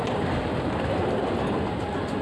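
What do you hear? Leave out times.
Steady mechanical rumble of a moving escalator.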